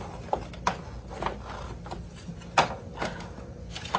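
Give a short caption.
Irregular plastic clicks and knocks as a new grille is worked into a removed car front bumper cover, its tabs pressed into place. A steady low rumble runs underneath.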